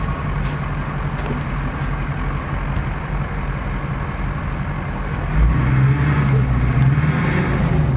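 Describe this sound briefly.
Ford F-250 pickup's engine running under load as the truck pushes through deep mud.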